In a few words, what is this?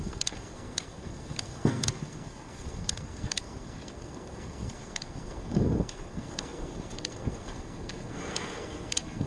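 footsteps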